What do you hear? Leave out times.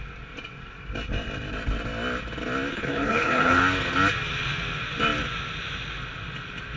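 Enduro dirt bike's engine running under load, its revs rising and falling several times as the throttle is worked, with rattles and knocks from the bike over rough, rocky ground.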